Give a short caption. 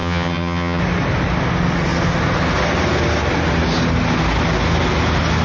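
Steady rumble of street traffic, an even noise of passing motor vehicles with no sharp events.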